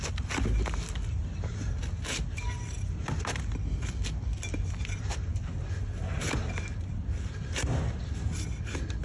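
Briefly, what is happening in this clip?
A large flat hoof-trimming blade pared through a donkey's hoof horn on a wooden block.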